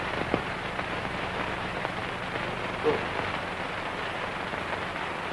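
Background hiss and crackle of an old 1940s film soundtrack with a steady low hum, a few faint clicks, and one short faint sound about three seconds in.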